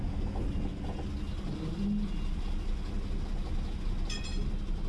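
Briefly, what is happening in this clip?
BharatBenz 4023 truck's diesel engine running steadily as heard inside the cab, a continuous low rumble while the truck moves slowly through traffic.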